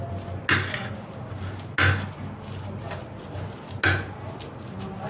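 Three sharp knocks against a ceramic dinner plate, each with a short ring, as boiled chicken and potato are mashed with spices on it.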